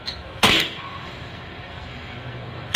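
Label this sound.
toy pistol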